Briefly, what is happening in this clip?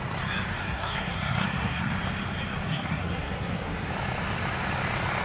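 Lockheed C-130H Hercules flying low on approach, its four Allison T56 turboprop engines and propellers giving a steady, deep drone.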